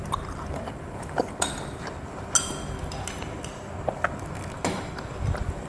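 Metal fork and spoon clinking and scraping against a plate and a glass during a meal: scattered light taps and clicks, with a few sharper ringing clinks, along with faint eating sounds.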